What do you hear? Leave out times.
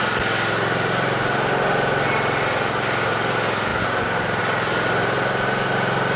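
Craftsman riding lawn tractor's engine running steadily, with a thin steady whine over the drone, as the tractor drives forward on its newly fitted ground drive belt in a test of whether it will pull.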